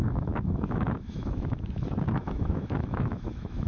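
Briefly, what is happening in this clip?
1992 Sea Ray Ski Ray speedboat engine running at speed as the boat passes close by.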